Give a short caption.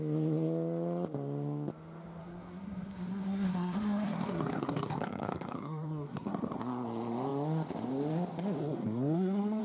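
Rally cars driven hard through bends one after another, the engine notes climbing and dropping repeatedly as they accelerate and lift.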